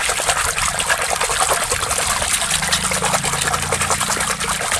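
Water sloshing and splashing without a break as a hand swishes a toy helicopter through a tub of foamy water.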